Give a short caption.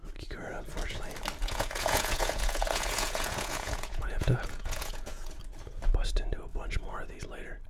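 1989 Donruss cardboard baseball cards being slid and flicked one by one through the hands: soft papery rustling, scrapes and small clicks.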